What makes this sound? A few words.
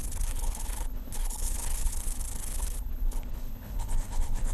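pencil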